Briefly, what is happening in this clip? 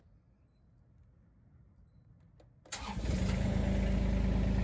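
Kubota diesel engine of a TBR 1005 screening plant started on the key: two light clicks as the key turns.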